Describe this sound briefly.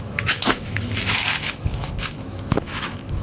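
Irregular handling noise: cloth rustling and scuffing on a concrete floor, with scattered low thumps and a few sharp clicks.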